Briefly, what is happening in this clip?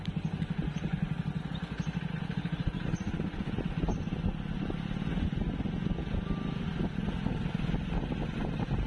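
Motorcycle engines running steadily on the move, a continuous low, pulsing engine note.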